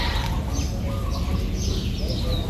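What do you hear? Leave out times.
Small birds chirping and twittering over a low outdoor rumble.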